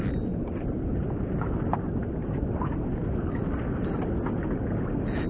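Steady wind buffeting the microphone, a constant low rush, with a few faint light ticks scattered through it.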